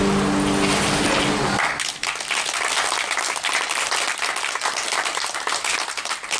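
The last chord of a koto ensemble rings on and fades, then is stopped about one and a half seconds in; audience applause follows.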